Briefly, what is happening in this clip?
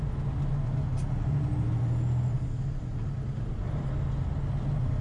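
Delivery truck engine running steadily with a constant low drone.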